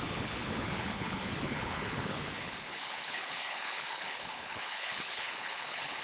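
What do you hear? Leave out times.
Jet engines of an F/A-18 Super Hornet on a carrier catapult.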